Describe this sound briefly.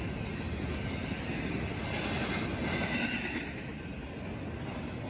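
Double-stack intermodal freight train rolling past: a steady rumble of steel wheels on the rail under the well cars, with a few brief higher squeals.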